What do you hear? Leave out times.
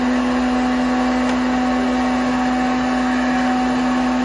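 Electric popcorn maker running empty while it preheats: a steady whir with a constant low hum.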